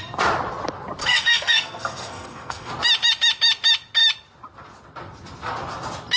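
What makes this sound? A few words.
parakeet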